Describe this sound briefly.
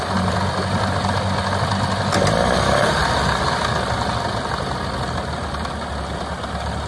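Mercury 9.9 two-stroke outboard engine idling steadily in a test barrel, running smoothly on both cylinders now that a new power pack has restored spark to the dead cylinder.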